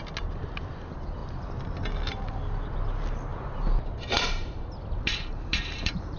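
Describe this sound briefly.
Steel roasting spit and its two-pronged spit forks being handled: scattered metal clinks and short scrapes as the forks are slid onto the rod.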